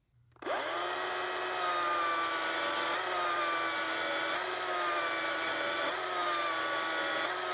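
Stihl MSA 200C 36-volt battery chainsaw starting up suddenly under half a second in and cutting through a small log. Its electric motor gives a steady whine whose pitch sags and recovers about every second and a half as the chain bites.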